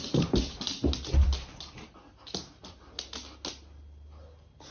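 Plastic cling film crackling and tearing as a dog bursts through it, with a few low thumps in the first second and a half, then scattered crinkles about a second later.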